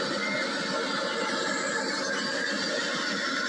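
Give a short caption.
Steady hiss-like noise from an old camcorder tape's soundtrack playing through a television speaker.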